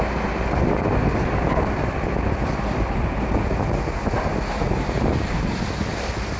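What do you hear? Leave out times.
Steady rushing of a fire hose's water jet spraying onto burning roadside grass and rubbish, with wind buffeting the microphone.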